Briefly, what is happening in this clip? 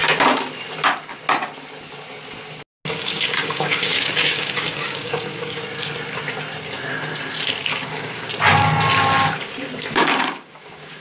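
Water splashing and trickling as wet mud and stones are scooped out of a hole by hand, with a few sharp knocks of stone.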